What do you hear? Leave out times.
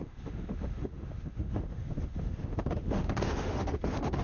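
Strong mountain wind buffeting the camera microphone as a loud, gusting rumble.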